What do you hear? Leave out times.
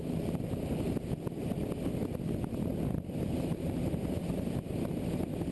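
Twin outboard motors running steadily at planing speed, a loud constant drone mixed with rushing water and wind on the microphone.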